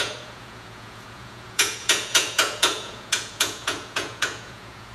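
Hammer tapping a steel inner C gusset down onto a Dana 30 axle C to seat it snugly. There is a single tap, then a quick run of about ten taps with a short pause midway.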